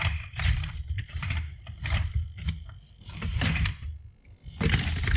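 Hobby servos driving the tracks of a large 3D-printed PLA excavator, running in uneven bursts every half second to a second over a steady low hum. The servos lack the power to move the heavy machine, which almost can't move.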